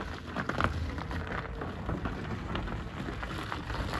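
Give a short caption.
Snow and ice crackling and crunching under the tyres of a battery-electric Hyster ACX 2.50 forklift as it drives and turns across a frozen yard. There is no engine sound.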